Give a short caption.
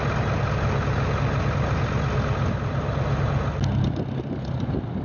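Boeing YL-15 Scout's piston engine idling on the ground with a steady, fast low throb.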